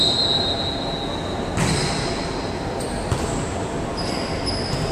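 Sneakers squeaking on a hardwood gym floor during a volleyball rally: one long high squeal at the start that fades over about a second, and a few shorter squeaks near the end. There is a single thump about two seconds in, likely a ball being hit.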